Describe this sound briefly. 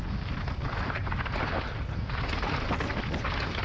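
Constant rushing wind on the microphone of a downhill mountain bike ridden flat out, mixed with a steady clatter of knocks and rattles as the tyres and bike hammer over boardwalk planks and rocky trail.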